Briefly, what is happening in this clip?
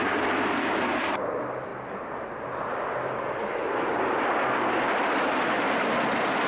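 Loud jet engine noise from a formation of jet trainers flying past in a display.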